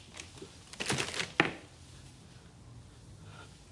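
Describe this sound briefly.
Crisp packet crinkling in a hand: faint rustles.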